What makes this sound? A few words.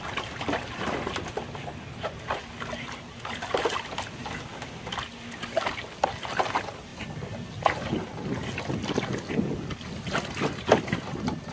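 dog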